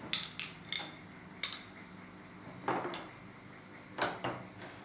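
Small steel hand tools clinking and knocking against each other and a hard surface as they are picked up and set down, about eight sharp metallic clinks, a few in quick pairs.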